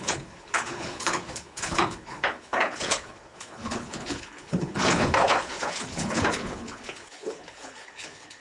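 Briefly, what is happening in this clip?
Demolition of a bathroom wall: drywall cracking and crunching as pieces are torn away, with irregular knocks and clatter of falling debris.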